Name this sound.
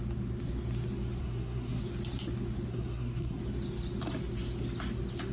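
plastic handling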